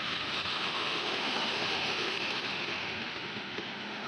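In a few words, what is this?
model train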